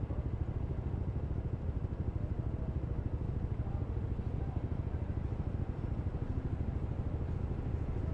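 Yamaha Aerox 155 scooter being ridden at steady speed: the engine runs evenly under a constant low, fluttering rumble of wind buffeting the microphone.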